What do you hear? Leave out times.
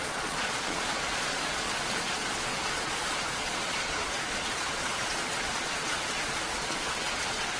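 Steady rain falling: an even hiss that does not let up.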